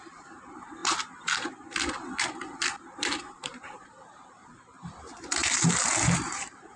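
A crisp, hollow fried gupchup (pani puri shell) clicking sharply about seven times under the fingers, roughly two clicks a second, then cracking open under the thumb with a crackling crunch about a second long near the end.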